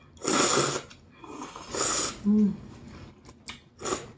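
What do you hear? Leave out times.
Close-miked eating: quiet chewing and small mouth clicks.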